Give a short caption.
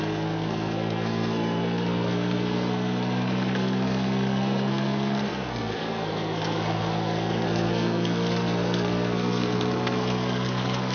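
Turbocharged Mazda V6 in a 1994 MX-6, heard from inside the cabin while driving, running steadily with rain on the car.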